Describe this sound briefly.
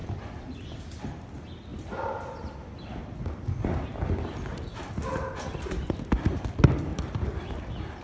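Horse cantering loose on the deep sand of an indoor arena.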